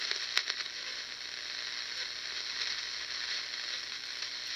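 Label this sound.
radio receiver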